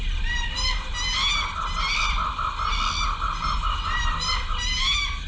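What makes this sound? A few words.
animal calls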